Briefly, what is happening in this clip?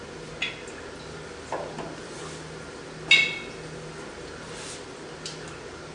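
Large glass demijohn (tobin) knocking against a stainless steel tank tap as it is set in place, about six sharp clinks with a brief ring.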